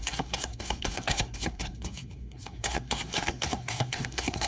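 A tarot deck being shuffled by hand: quick runs of card clicks and flicks, thinning out briefly about two seconds in before picking up again.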